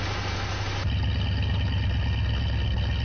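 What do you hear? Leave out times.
1973 Ford F100's V8 engine idling steadily.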